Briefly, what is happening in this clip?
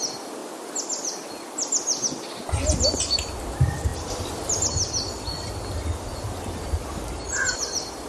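A small bird calling over and over.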